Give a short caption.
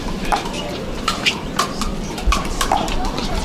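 Pickleball rally: paddles striking a plastic pickleball back and forth in a quick series of sharp pops.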